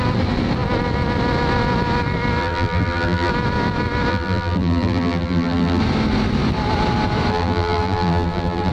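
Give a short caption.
Yamaha XJ6's 600 cc inline-four engine running steadily at cruising speed, with heavy wind rushing over the microphone.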